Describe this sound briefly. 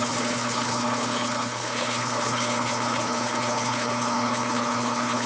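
Metal lathe running under power while threading a screw, a steady hum with a whine of several steady tones from its motor and gears.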